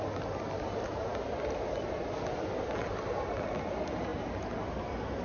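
Busy terminal crowd hubbub: many indistinct voices blending into a steady murmur, with a few faint clicks.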